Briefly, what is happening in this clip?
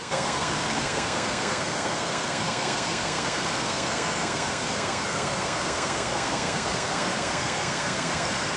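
Mountain stream pouring down a small rocky cascade into a pool.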